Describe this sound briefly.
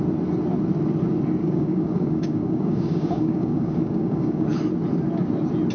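Steady low cabin drone of a Boeing 737-400 taxiing, its CFM56-3 engines running at low power, heard from inside the cabin over the wing.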